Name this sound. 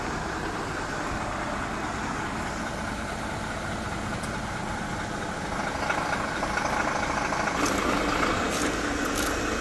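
truck engine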